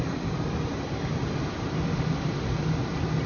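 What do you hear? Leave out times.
Textile ram (tenter frame) line running: a steady industrial machine drone with a low hum and a faint high whine, unchanging throughout.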